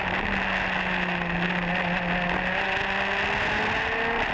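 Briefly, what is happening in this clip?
Modena KZ 125 two-stroke single-cylinder kart engine at racing speed, its note rising and falling steadily over and over as the driver accelerates and lifts.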